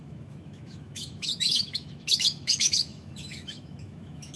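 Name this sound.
lovebird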